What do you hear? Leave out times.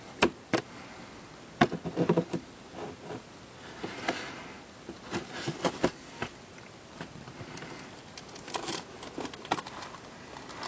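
Cardboard model-kit box being handled: scattered sharp taps and clicks, with short bursts of rustling and scraping against the cardboard.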